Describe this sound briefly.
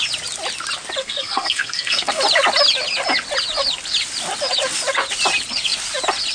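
A flock of domestic chickens clucking busily and without a break as they feed on scattered grain, with many short, high calls overlapping.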